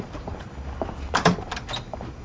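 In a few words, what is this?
door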